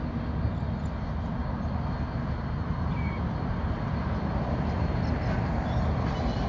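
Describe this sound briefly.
Diesel locomotives at the head of an approaching freight train running with a steady low drone.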